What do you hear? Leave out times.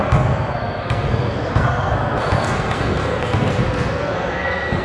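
A basketball bouncing on a gym court during a game: repeated sharp bounces over a steady din of players' voices and court noise.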